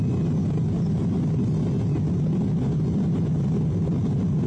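Steady low rumble of an airliner cabin in cruise flight, the engine and airflow noise heard from inside at a window seat.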